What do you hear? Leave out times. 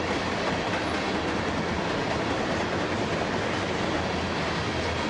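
A freight train of tank cars rolling past on the rails with a steady, dense rumble of wheels and cars.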